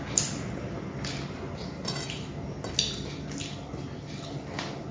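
Wet, sticky clicks and squelches from eating by hand: fingers mixing rice with curry on a plate, and chewing. Two louder smacks come about half a second in and about three seconds in.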